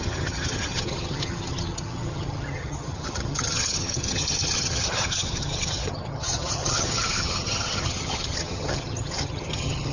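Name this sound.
scraping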